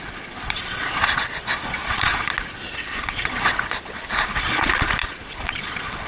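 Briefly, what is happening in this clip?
Kayak paddle strokes.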